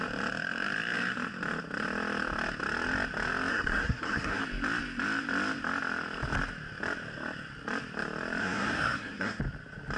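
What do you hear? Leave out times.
Dirt-bike engine running and revving up and down as the bike rides over rough, muddy ground, with frequent short knocks and clatter from the bike bouncing over the track.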